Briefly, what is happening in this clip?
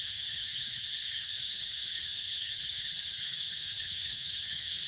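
Steady insect chorus from the surrounding forest: a dense, high-pitched buzzing that holds at an even level without a break.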